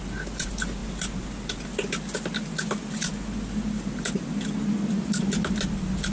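Scattered soft clicks and taps at uneven intervals, a dozen or more, from a person signing, over a faint steady low hum.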